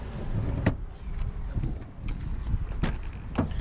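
A few sharp clicks of a pickup truck's rear door being unlatched and swung open, about a second in and again near the end. Under them runs a steady low rumble of wind and handling on a handheld camera.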